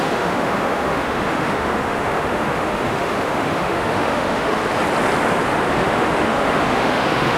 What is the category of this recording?
Soundscapes > Nature